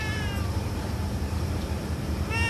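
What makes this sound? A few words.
baby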